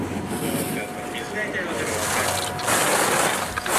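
Skis carving slalom turns on snow: the edges scrape with a hiss on each turn, swelling about three times.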